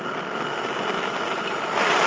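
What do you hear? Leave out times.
Propane torch burning with a steady rushing roar and a thin whistle. A few sharp clicks come early.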